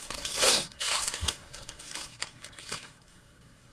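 Wrapper of a 2022 Bowman Draft jumbo trading-card pack being torn and crinkled open by gloved hands. A flurry of crinkling and ripping over the first three seconds dies away to quiet.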